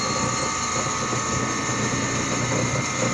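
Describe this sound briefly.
Richpeace large-format CNC sewing machine running, its needle drive and gantry servo motors giving a steady mechanical clatter under a high whine as the sewing head stitches across thick quilted fabric.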